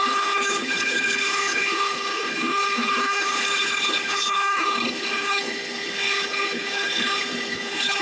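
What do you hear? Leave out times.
A CNC router's spindle running with a steady whine while its bit carves a wooden workpiece turning on the rotary axis. A rasping cutting noise rises and falls over the whine, with scattered ticks.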